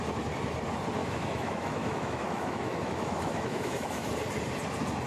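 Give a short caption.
Sachkhand Express's electric locomotive sounding its multi-tone horn in five blasts, two long, two short and one long, as it runs through the station.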